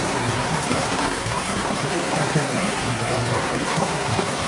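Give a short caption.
Steady, unbroken rushing of flowing water.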